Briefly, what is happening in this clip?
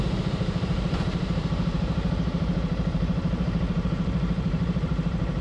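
Vehicle engine on a slow lap of a race circuit.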